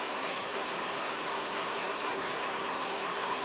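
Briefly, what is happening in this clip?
Gas boiler room's burners and fans running: a loud, steady rushing noise that starts abruptly.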